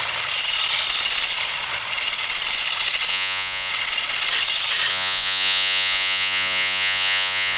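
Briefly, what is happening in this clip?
Turning tool cutting the outside of a large wooden bowl spinning on a lathe: a steady hissing scrape as shavings peel off the wood.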